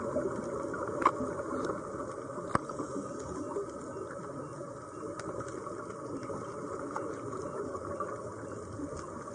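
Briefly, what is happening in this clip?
Underwater sound through a camera housing.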